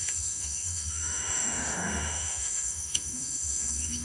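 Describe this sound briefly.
Two drawn-out animal calls.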